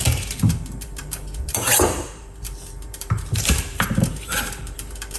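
Irregular knocks and clatter of a utensil and garlic against a stainless steel saucepan as crushed garlic cloves are added to the water.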